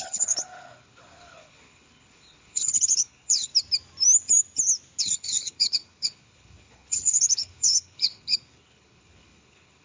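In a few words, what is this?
thrush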